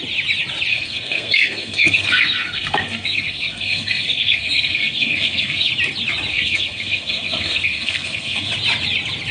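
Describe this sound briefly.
A large flock of young desi chickens calling all at once.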